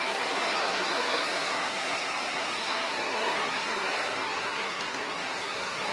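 Airbus A320-214's CFM56-5B turbofan engines at low approach power as the airliner flares just above the runway: a steady jet rush with a faint steady whine.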